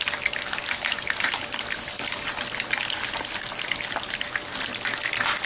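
Several spinone puppies lapping and slurping wet puppy food from a round stainless-steel feeding pan: a dense, continuous crackle of small wet licks and smacks.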